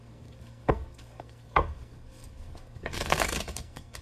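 Tarot deck handled on a tabletop: two sharp knocks about a second apart as the deck is tapped square against the table, then a rapid flutter of cards being shuffled near the end.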